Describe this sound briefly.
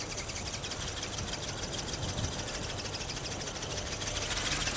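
NightFury 23iV flapping-wing ornithopter in flight: its brushless motor and gear drive whir with a steady mechanical buzz as the wings beat.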